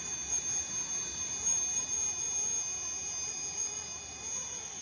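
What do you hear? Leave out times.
Electric RC rock crawler's motor and gear drive whining steadily in several high tones as it creeps up steep rock.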